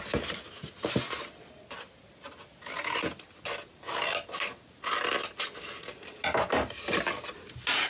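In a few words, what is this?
scissors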